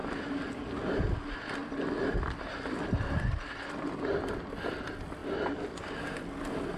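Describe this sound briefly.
Mountain bike riding along a dirt singletrack: knobby tyres rolling over packed dirt and dry fallen leaves, with several dull knocks as the bike hits bumps in the trail.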